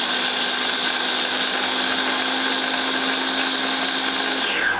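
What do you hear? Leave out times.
Beaba Babycook baby food maker's blender motor whirring as it purees green beans, in two long pulses.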